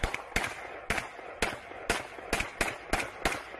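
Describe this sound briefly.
Rapid small-arms gunfire.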